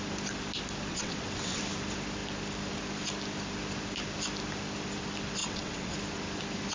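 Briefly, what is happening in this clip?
Small punched cardstock flower petals being curled around a pencil: a scattering of faint, crisp paper crinkles and clicks at irregular intervals, over a low steady hum.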